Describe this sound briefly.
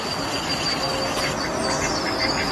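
Mallard ducks quacking softly.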